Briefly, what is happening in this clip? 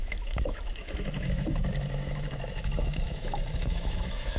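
Water heard underwater.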